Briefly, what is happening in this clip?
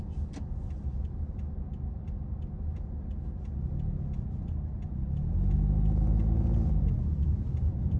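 Car cabin noise.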